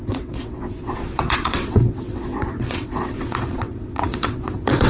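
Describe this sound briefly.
LEGO plastic pieces being handled and pressed onto a build: irregular sharp clicks and taps, some single and some in quick clusters.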